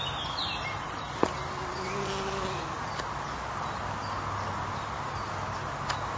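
Bees buzzing around flowering plants, a steady low hum with a short rising-and-falling buzz about two seconds in as one passes closer.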